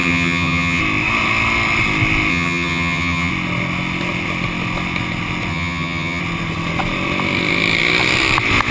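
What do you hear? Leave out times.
Yamaha YZ450F four-stroke single-cylinder dirt bike engine running under way, its pitch rising and falling several times as the rider accelerates and shifts gears.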